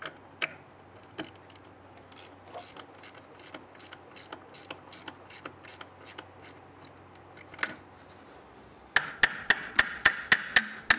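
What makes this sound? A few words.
ratchet wrench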